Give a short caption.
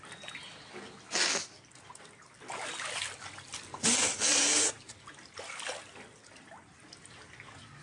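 Water splashing in shallow floodwater.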